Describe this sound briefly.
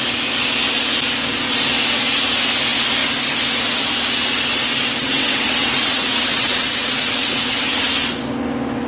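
Gravity-feed spray gun hissing as it sprays primer, in three passes.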